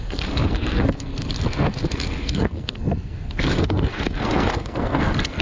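Mountain bike descending a rocky dirt trail: wind buffeting the camera microphone, tyres crunching over gravel, and the bike clattering over bumps.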